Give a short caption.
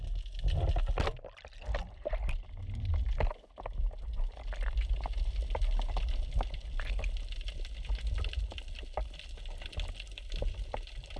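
Underwater sound of a dive.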